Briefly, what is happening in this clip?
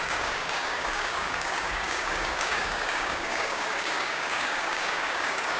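Audience applauding with steady, dense clapping.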